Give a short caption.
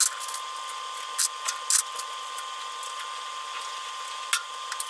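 Irregular sharp clicks and light metallic taps of hand work on the aluminium RV-10 horizontal stabilizer spar and its clecos, over a steady background hum.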